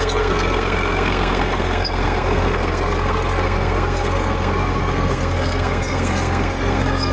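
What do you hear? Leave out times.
Small crawler bulldozer's diesel engine running steadily under load as it pushes soil and rubble, with a few sharp clanks.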